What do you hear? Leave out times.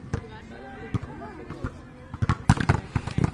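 Volleyballs being hit and bouncing on the ground.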